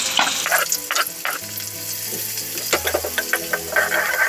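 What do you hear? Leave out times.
Chopped onion frying in hot oil in a small kadai, with a tempering of mustard seeds, dals, cumin and dried red chillies, as it is stirred with a spoon. The sizzle fades gradually, and sharp clicks and taps are scattered through it.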